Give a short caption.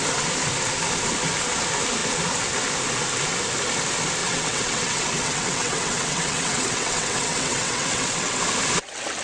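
Steady rush of running water.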